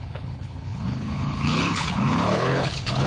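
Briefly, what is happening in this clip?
Formula Offroad buggy's engine revving hard in repeated rising and falling surges as it claws up a steep gravel hill.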